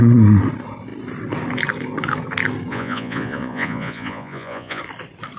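A person chewing crunchy food close to the microphone, a quick run of crisp crunches in the second half, after a brief low vocal sound near the start.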